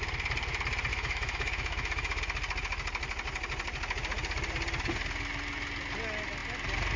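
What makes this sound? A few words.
tractor engine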